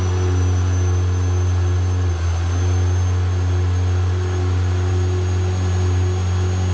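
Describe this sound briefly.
Ferrari F355's 3.5-litre V8 cold-starting.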